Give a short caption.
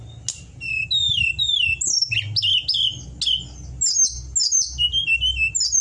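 Hill blue flycatcher (tledekan gunung) singing: quick bursts of high, sliding whistled phrases.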